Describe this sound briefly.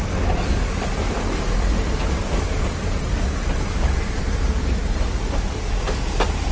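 Nilgiri Mountain Railway train running, heard from an open carriage window as a steady rumble and wind.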